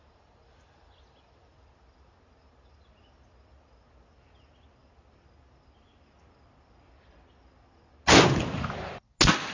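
.30-30 lever-action rifle fired with regular factory ammunition: a loud report with a ringing, echoing tail about seven and a half seconds in, then after a brief dropout a second loud report about a second later. Before that there is only faint background.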